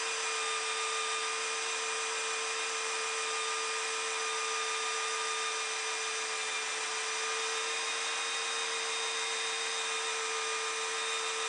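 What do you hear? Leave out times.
Evolution S28MAG magnetic drill running with a 1 1/8 in annular HSS cutter.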